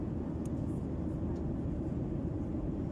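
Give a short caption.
Airliner cabin noise in flight: a steady, even rush of engine and airflow noise, low in pitch.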